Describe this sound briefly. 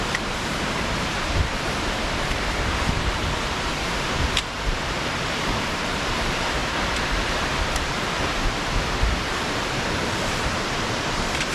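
Steady rush of water from a waterfall.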